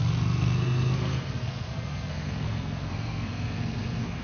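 Steady low rumble of city road traffic heard from high above the street, with a vehicle engine note standing out during the first second or so.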